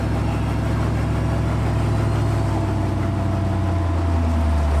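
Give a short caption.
Jeep engine running at low revs.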